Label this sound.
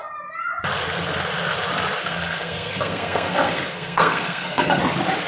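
stirring pan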